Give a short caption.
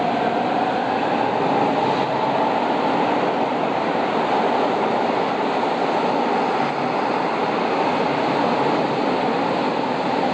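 São Paulo Metro Line 1 train pulling out of an underground station.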